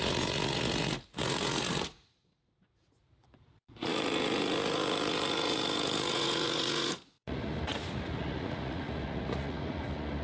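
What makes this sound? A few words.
power tool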